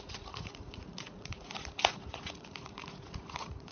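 Plastic packaging crinkling and ticking as it is handled, with one sharper click about two seconds in.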